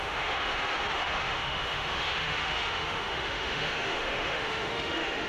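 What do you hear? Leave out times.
Boeing 787-9 airliner's GEnx-1B turbofan engines on the landing rollout.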